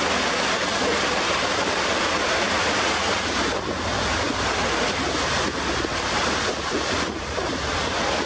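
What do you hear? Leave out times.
Steady rushing of Niagara's American Falls pouring onto the rocks at its base and churning the river below, with gusts of wind buffeting the microphone.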